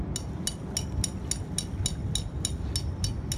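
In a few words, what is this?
water splashing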